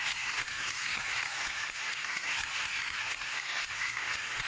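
Audience applauding, with a few sharp claps close by standing out from the rest.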